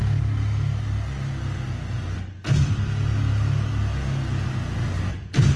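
Live industrial rock band playing a heavy, bass-heavy low rumble that crashes in suddenly. It breaks off briefly twice, each time coming back with a loud hit, and drops out for an instant near the end.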